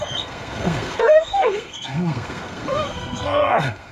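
A dog whining and yelping in short rising and falling calls, with a low growl about two seconds in, while it tugs at a stick in play.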